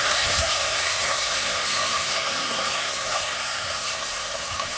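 Chopped onions and stock sizzling in a cast-iron Dutch oven over a charcoal fire as a wooden spoon stirs them, a steady hiss with a few faint scrapes.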